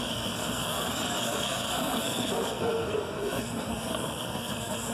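Arrma Granite Voltage electric RC monster truck driving across grass, its brushed motor whirring, with a brief higher whine a couple of seconds in.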